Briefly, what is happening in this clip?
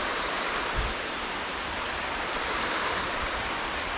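River water running steadily, a continuous even rush.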